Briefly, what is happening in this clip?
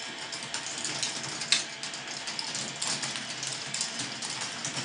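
Large K'nex ball machine running: a continuous clatter of many plastic balls rolling and knocking along the plastic tracks, with dense ticking from the motor-driven lifts, and an occasional sharper click standing out.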